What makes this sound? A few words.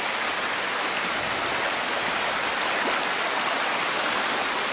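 creek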